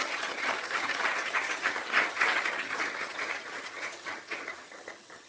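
Congregation applauding, faint, thinning out and dying away near the end.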